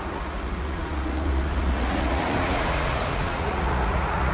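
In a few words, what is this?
car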